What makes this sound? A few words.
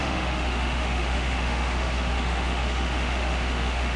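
backhoe engine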